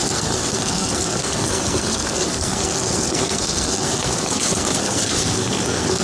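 Wheels of a dog-drawn scooter rolling over a wet paved road: a steady hiss with scattered small ticks.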